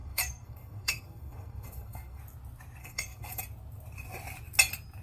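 Scattered light metallic clicks and clinks from a brass ceiling light fixture being handled and turned over on a workbench, with a sharper one near the end, over a steady low hum.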